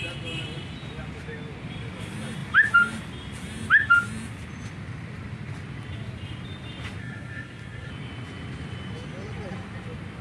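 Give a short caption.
City street traffic running steadily, with vehicle horns.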